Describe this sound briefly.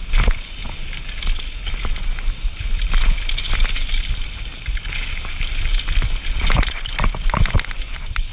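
Downhill mountain bike descending a dirt and gravel trail: tyres rolling and skidding over the dirt under a continuous low rumble, with frequent sharp knocks and clatter from the bike as it hits bumps and rocks.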